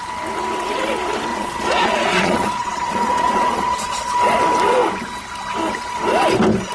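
Axial SCX10 II RC crawler's electric motor and geared drivetrain whining in short bursts, the pitch rising and falling as the throttle is worked, about three times, while it crawls through a stream. Shallow water trickles and splashes around the wheels.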